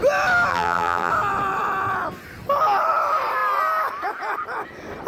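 A man and a woman screaming together as a tower thrill ride launches them: two long, held screams with a short break between, then a brief one near the end.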